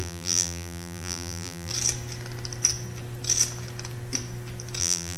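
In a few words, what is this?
poker chips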